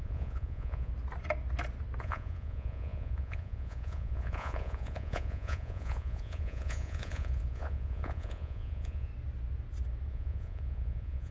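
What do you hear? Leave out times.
Scattered small clicks and light rattles of plastic wiring-harness connectors being handled by hand, over a steady low hum.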